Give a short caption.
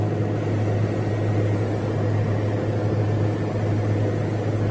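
Steady low hum under an even hiss: background room noise, with no distinct sound from the feeding snake.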